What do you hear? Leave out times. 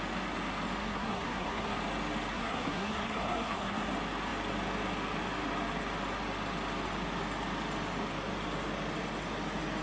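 Hempel PD 90 automatic round-stick sanding machine running steadily, its 4 kW spindle motor and belt drive making a constant mechanical noise with a low hum.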